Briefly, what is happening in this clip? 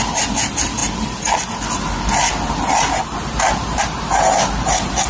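Small paintbrush stroking stain onto wood.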